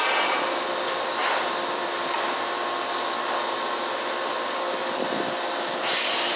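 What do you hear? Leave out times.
Hand pliers scraping and rubbing on electrical wires as the conductors are worked at a plastic electrical box.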